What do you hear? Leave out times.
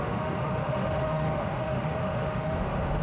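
Steady distant rail-line and town ambience: an even rumble and hiss with a constant tone through it, as a JR West 321 series electric commuter train approaches far off.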